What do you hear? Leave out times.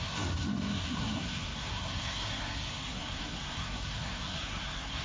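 Steady low machinery hum in a kitchen.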